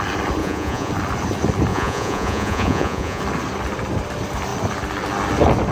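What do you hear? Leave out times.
A steady engine drone with a constant hum, and short louder rushing swells now and then.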